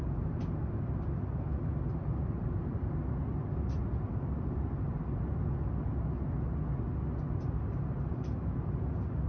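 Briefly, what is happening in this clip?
Airliner cabin noise from inside the cabin: the jet engines and rushing air make a loud, steady low drone, with a few faint clicks.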